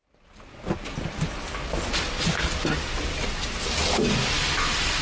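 Maple sap boiling down to near-syrup in a wood-fired flat evaporator pan, giving a steady steamy hiss, with a few knocks and clunks as the pan is handled, two close together near the middle. The sound fades in after a moment of silence.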